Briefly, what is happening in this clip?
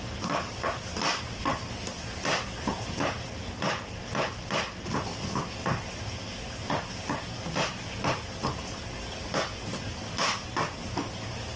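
Chef's knife chopping garlic cloves on a plastic cutting board, the blade knocking on the board.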